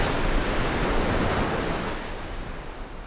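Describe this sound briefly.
Ocean surf breaking against rocks.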